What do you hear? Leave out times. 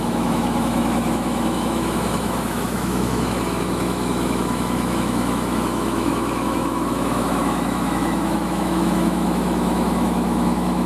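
Diesel engine of a loaded Hino 500 cargo truck labouring up a steep grade in low gear.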